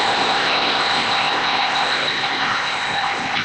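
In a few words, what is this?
room tone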